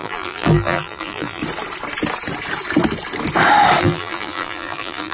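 Shallow stream water trickling along a small board-lined channel. Two sharp knocks stand out, about half a second in and again near the end, with a short rustle around three and a half seconds in.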